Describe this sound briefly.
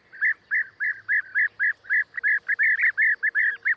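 European bee-eaters calling.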